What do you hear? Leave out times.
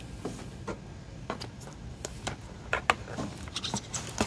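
Unboxing handling noise.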